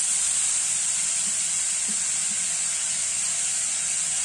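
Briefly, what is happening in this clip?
Grated carrot sizzling in hot ghee in a kadai.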